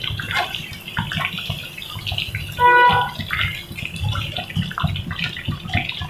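Hara bhara kababs sizzling and crackling in hot oil in a frying pan as they are lifted out, done golden on both sides. A brief pitched tone, the loudest thing here, sounds about two and a half seconds in.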